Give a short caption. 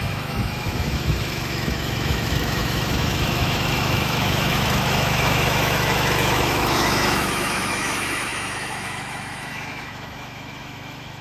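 1969 Ford 140 garden tractor's engine running steadily with its mower deck chopping through dry leaves.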